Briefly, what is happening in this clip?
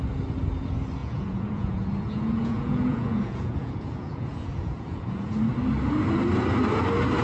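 Garbage truck's diesel engine idling.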